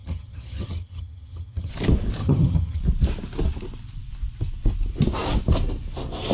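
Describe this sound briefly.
A large cardboard shipping box being handled and opened, with cardboard scraping and rustling, a few knocks, and foam packing inserts rubbing.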